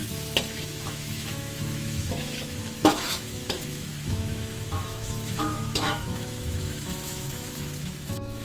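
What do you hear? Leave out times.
Prawns and sauce sizzling steadily while being stir-fried in a metal wok. The metal spatula scrapes and turns the food, with a few sharp clicks where it knocks against the wok.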